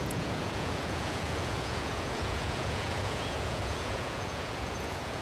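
Sea surf washing and breaking against a rocky shore, a steady rushing noise.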